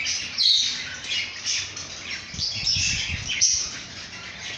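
Many budgerigars chattering at once: a constant jumble of short, high chirps and squawks.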